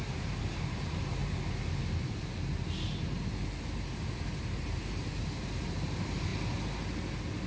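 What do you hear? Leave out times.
Steady low rumble of a car in motion, heard from inside the cabin: engine and road noise.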